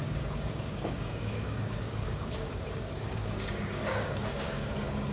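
Steady low rumble of a lit gas stove burner under an aluminium pot of heating oil, with a few light clinks of a ladle against the pot.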